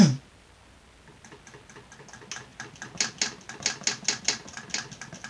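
Oil-paint brush tapping and dabbing against a canvas in quick, uneven strokes, about four or five a second, getting louder about two seconds in. A brief hum of voice comes right at the start.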